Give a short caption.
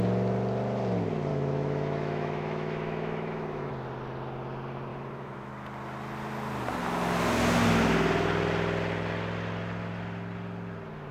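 Exhaust of a 5.7 L Hemi V8 through an MBRP high-flow oval muffler with dual outlets: the engine fires up with a loud flare and is blipped a few times.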